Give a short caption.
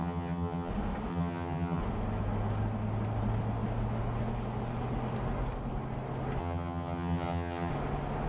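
Car interior sound while driving: a steady engine hum, shifting a little in pitch as the speed changes, over the hiss of tyres on a wet road.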